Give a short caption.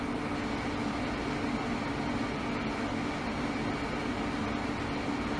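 Ultrasonic cleaning tank with immersible transducer plates running, giving a steady hiss and hum from the liquid with a strong low drone and several faint steady tones.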